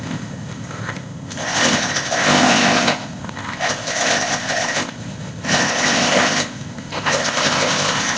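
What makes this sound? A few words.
sewing machine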